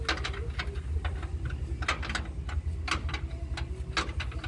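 Irregular sharp metallic clicks and taps, a few a second, of a wrench working the mounting bolts of a diesel engine on a sawmill frame, over a low, steady engine drone.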